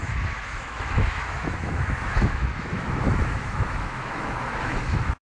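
Wind buffeting the microphone over a steady wash of road traffic from cars passing on the highway bridge alongside. The sound cuts off abruptly to silence near the end.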